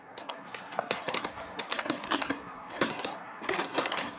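Hard plastic lid of a Ninja blender pitcher clicking and knocking against the jar's rim in quick, irregular taps as it is pushed and turned, not seating or locking into place.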